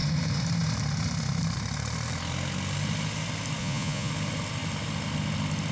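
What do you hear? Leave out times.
Massey Ferguson 266 Gold 4x4 diesel tractor running steadily as it works a shredder through brush, the engine note growing louder as it comes closer.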